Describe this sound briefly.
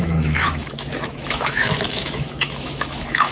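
Crisp double-fried, hand-cut french fries being bitten and chewed, with irregular sharp crunches, over a faint low steady hum.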